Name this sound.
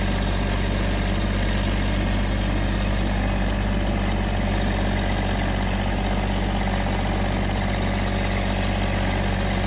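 tractor engine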